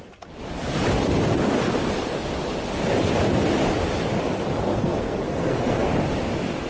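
Ocean waves washing on a shore, with two larger surges about half a second in and around three and a half seconds in, then a steady wash.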